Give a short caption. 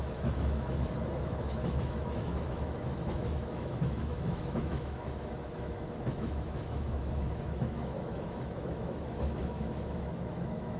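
A moving passenger train's running noise heard from inside a sleeper carriage: a steady low rumble with scattered clacks of the wheels over the rails.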